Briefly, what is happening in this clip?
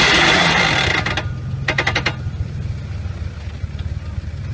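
4x4 SUV's engine running low under load.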